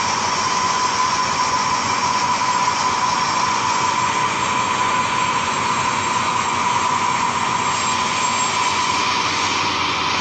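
Retrofitted 1988 Romi Centur-30 CNC lathe running: a steady machine noise with a constant high whine.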